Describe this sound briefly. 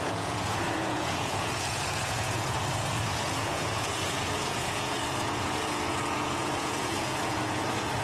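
Engines of several demolition derby cars running at once, loud and continuous, with pitches that keep rising and falling as drivers rev.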